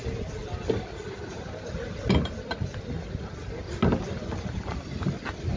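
Cargo-box door of a Hyundai Porter refrigerated van being shut: a loud metallic bang about two seconds in, then a second, quieter clank as the door's lock rod is latched.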